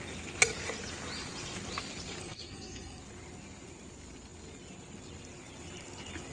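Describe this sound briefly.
Long metal spatula stirring chicken curry in a metal cooking pot.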